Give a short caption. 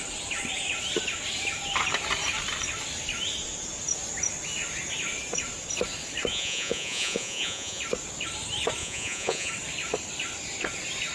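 Knife chopping vegetables on a wooden cutting board: irregular sharp knocks of the blade striking the board, sometimes several in quick succession. Behind it, a steady high insect drone and birds calling.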